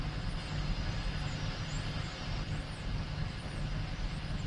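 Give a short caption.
A home-built 3D printer printing: its radial blower fan gives a steady hum, and faint, high-pitched whines rise and fall over and over as the stepper motors move the print head.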